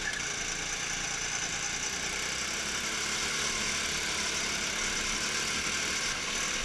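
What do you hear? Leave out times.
Go-kart petrol engine running under throttle, its pitch rising and falling as the kart speeds up out of corners and slows into them, with a few short knocks.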